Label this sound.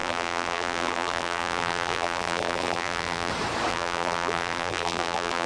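water splashing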